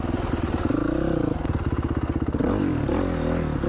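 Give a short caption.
Honda CRF450R four-stroke single-cylinder dirt bike engine under way on a trail, its pitch rising and falling again and again as the throttle is opened and closed.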